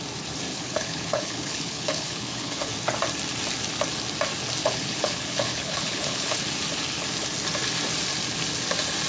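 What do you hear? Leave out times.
Potato, carrot and pea chunks sizzling in a large nonstick pot while a spatula stirs them.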